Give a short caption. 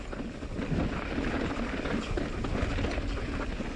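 Mountain bike riding fast over rocky singletrack: a continuous rattle and clatter of tyres rolling over rock and gravel, with many small knocks as the bike jolts over bumps.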